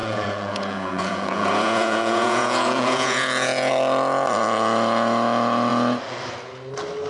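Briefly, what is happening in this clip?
Rally car engines running at full throttle, the pitch climbing through each gear and dropping sharply at shifts and lifts.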